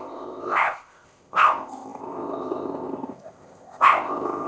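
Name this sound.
dog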